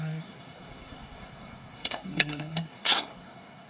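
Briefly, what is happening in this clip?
Clutch plates in a 4L60E transmission case clinking as they are set in and pressed down by hand: a few sharp metal clinks.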